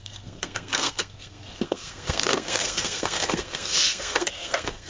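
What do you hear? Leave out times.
A cardboard shipping box being opened by hand: packing tape pulled and torn, and the cardboard flaps scraped and folded back, in a run of irregular rasping bursts and clicks.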